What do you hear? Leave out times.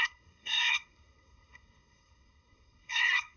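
Wood duck squeal calls.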